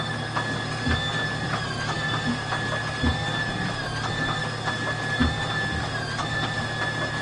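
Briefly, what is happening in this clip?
Starter cranking a vintage aircraft radial engine, turning the propeller slowly over before the engine fires.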